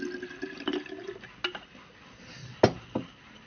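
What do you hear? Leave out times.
Liquid poured from a plastic cup into a glass jar.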